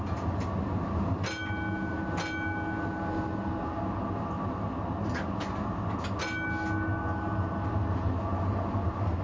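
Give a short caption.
Comeng A-class tram running on street track, heard from the driver's cab: a steady low motor and running hum with scattered sharp clicks from wheels over rail joints and points.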